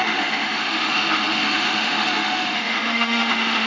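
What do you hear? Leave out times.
Electric mixer grinder running steadily, wet-grinding dried red chillies, coconut, onion, garlic and whole spices with a little water into a masala paste.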